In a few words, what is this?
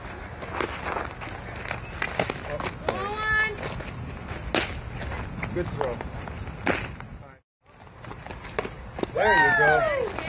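softball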